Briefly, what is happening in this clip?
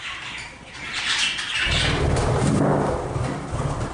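Budgerigars chirping in short high calls.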